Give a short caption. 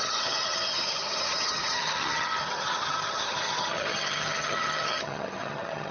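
Band saw running and cutting through the plastic housing of a satellite radio antenna.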